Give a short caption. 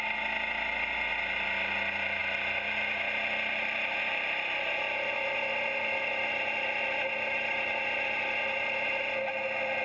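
The 645 cc V-twin engine of a 2012 Suzuki DL650 V-Strom motorcycle running at a steady cruise, heard close up from its engine guard over constant wind and road rush. Its pitch drifts slowly and gently lower.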